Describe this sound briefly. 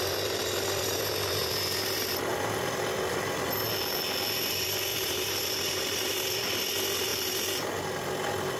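Bench grinder running with a steady hum while a lathe cutting tool is pressed against the spinning wheel in several passes, each pass adding a high grinding hiss, with short pauses between them.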